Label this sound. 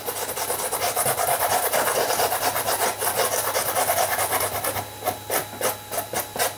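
paintbrush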